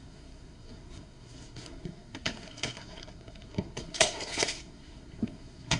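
Small items such as boxes and bottles being handled on pharmacy shelves: light, irregular clicks and taps, with a short rustle about four seconds in.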